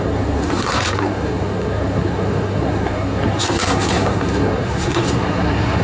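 Paper instruction manual rustling as it is handled, in short bursts about half a second in and again, loudest, around three and a half seconds in, over a steady low hum.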